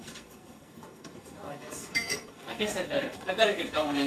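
Low voices in a room, with one short ringing clink about two seconds in, like glassware or metal being knocked.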